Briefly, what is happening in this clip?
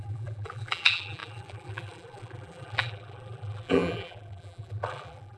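Metal grafting knives clinking and clattering as they are handled and set down.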